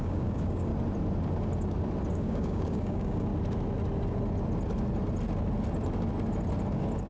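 Motor engine running steadily at a constant speed, a loud low hum with a brief break near the end.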